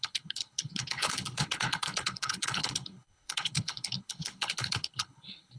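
Rapid typing on a computer keyboard, in two quick runs of keystrokes with a short pause a little after the halfway point.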